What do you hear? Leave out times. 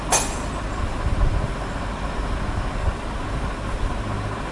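An uneven low rumble of background noise heard through a video call's microphone, with three sharp clicks.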